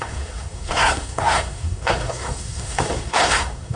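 A spatula scraping and stirring scrambled egg whites with spinach and cheese in a nonstick skillet, in irregular strokes against the pan. The loudest stroke comes a little over three seconds in.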